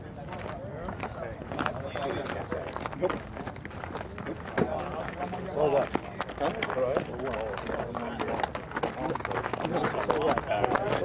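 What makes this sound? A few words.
hand claps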